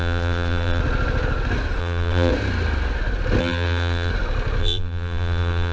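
Harley-Davidson Pan America's V-twin engine running at low revs, with two short throttle rises about two and three seconds in. A brief sharp sound comes about four and a half seconds in.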